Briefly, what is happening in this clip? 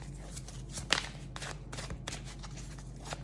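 A deck of oracle cards being shuffled in the hands: a quiet run of irregular papery clicks and snaps.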